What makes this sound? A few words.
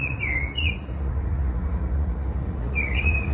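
bird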